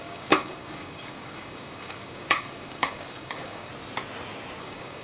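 A metal cake server working a slice out of a glass baking dish: about five short, light clicks and taps scattered through otherwise near silence, the clearest about half a second in and about two and a half seconds in.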